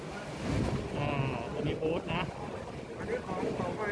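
A low rumbling noise on the microphone, strongest about a second in, under quiet talk.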